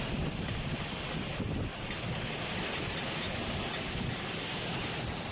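Storm-force hurricane wind buffeting the microphone: a loud, continuous rush of noise with gusty low rumbles throughout.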